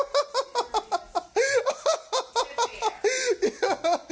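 A person laughing hard, a long run of quick bursts, several a second.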